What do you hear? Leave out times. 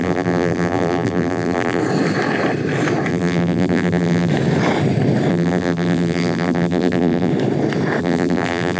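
Handheld gas torch flame hissing steadily as it sears mayonnaise on a piece of nigiri.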